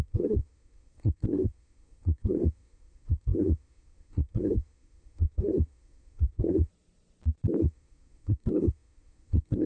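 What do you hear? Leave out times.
Heart sounds of mitral valve prolapse heard through a stethoscope at the cardiac apex.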